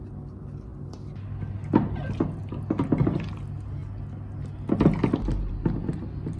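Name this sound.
raw chicken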